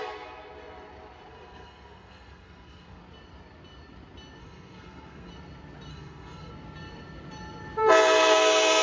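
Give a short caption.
Diesel locomotive air horn giving two long chord-like blasts.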